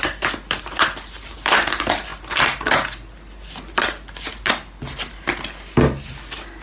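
A deck of tarot cards being shuffled by hand: quick, irregular papery flicks and crackles, with one dull thump a little past the middle.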